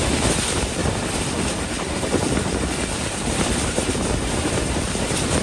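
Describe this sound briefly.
Passenger train running at speed, heard from an open coach doorway: a steady rumble of wheels on the rails mixed with wind rushing past the microphone.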